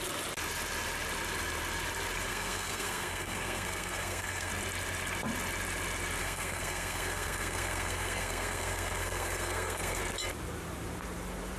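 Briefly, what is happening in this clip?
Steady sizzling and bubbling of shami kebabs cooking in tomato sauce in a large pot.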